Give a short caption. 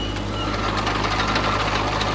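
Volvo EC35C mini excavator's diesel engine running as the machine tracks along, with its travel alarm beeping steadily.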